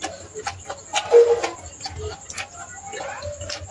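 Close-miked eating of rice and chicken curry: irregular wet clicks and smacks of chewing, with a louder, noisier patch about one and a half seconds in.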